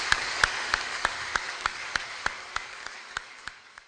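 Audience applause fading away, with one nearby pair of hands clapping steadily about three times a second above it.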